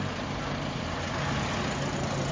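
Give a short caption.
Scania R580's V8 diesel engine running under load as the truck, hauling a heavy articulated dump truck on a trailer, drives up and past, growing gradually louder as it nears.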